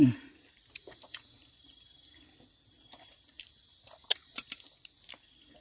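Night insects (crickets) chirping in a steady high drone, with a few light clicks of a wooden spoon against a steel bowl about four to five seconds in. A brief 'mm' from a voice right at the start.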